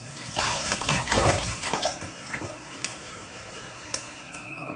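Kitchen tap running into a stainless steel sink while leafy greens are rinsed under it, the water splashing hardest in the first two seconds, then running on steadily with a couple of small clicks.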